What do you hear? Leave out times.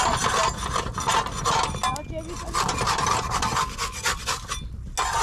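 Repeated rasping scrapes of a thin wooden stick working thin flatbread on a domed iron griddle (saj) over a wood fire, coming in bursts of quick strokes.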